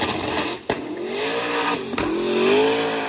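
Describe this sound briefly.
Drag car launching and accelerating hard down the strip.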